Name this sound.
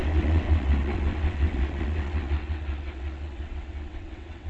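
freight train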